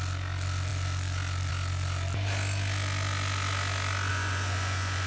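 Electric bench grinder running with a buffing wheel: a steady low motor hum with a faint high whine, as a scissor blade is held to the wheel to polish it.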